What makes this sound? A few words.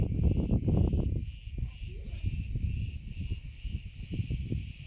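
cicadas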